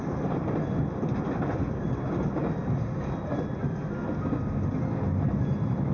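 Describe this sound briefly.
Inside a JR Shikoku Shiokaze limited express train running at speed: a steady rumble of wheels on rail.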